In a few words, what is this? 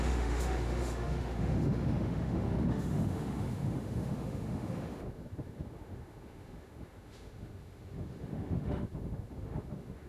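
heavy vehicle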